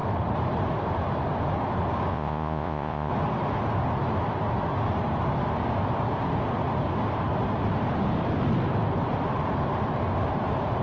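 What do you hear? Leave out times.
Passenger train running at speed across a steel truss bridge, heard from an open carriage window: a loud, steady rush of wheels on the rails and passing air, with no breaks.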